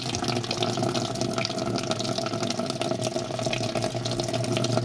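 Giantex EP23113 portable washing machine beeping once as it is started, then water pouring into its tub from the inlet about half a second later: the machine filling for a fast-mode wash.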